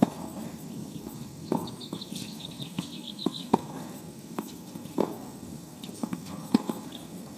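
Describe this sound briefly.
Tennis rally.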